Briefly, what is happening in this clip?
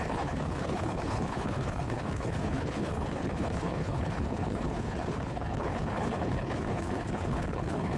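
Passenger train running at speed, heard from a carriage: a steady rumble of wheels on the rails with wind buffeting the microphone.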